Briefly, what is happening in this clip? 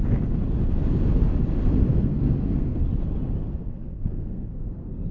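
Wind buffeting a camera microphone in paraglider flight.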